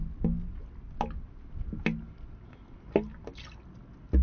Kulgade, Struer, Danmark - Sounds from a drainage pipe, Struer Harbor
Recorded with rode NT-SF1 Ambisonic Microphone, close up. Øivind Weingaarde
29 September 2022, 11:30